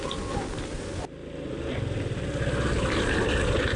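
A motor scooter's small engine running, its low rumble growing louder over the last two seconds.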